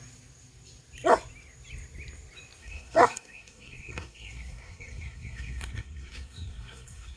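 A dog barking twice, about two seconds apart.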